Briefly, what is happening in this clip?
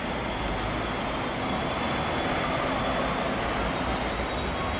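Hong Kong Light Rail Phase IV light rail car pulling into the platform, its steady running noise swelling slightly as it draws alongside.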